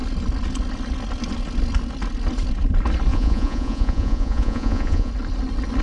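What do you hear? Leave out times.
Mountain bike riding down a rough downhill trail: a steady low rumble of wind and tyres on the camera, with a continuous hum and rattle of the bike throughout.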